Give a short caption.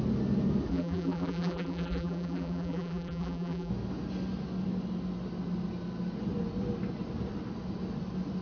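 Cabin noise of a 2010 MAN Lion's Classic city bus under way, its MAN E2876 CNG engine and road noise running steadily, with scattered knocks and rattles from the soft suspension and interior fittings.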